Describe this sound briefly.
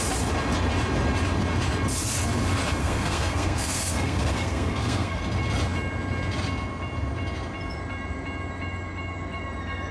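Caltrain bilevel commuter train rolling slowly to a stop.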